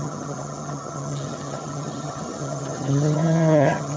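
Gas canister stove burner hissing steadily under the coffee maker. Near the end a man's voice gives a short hummed "hmm" whose pitch rises and then falls.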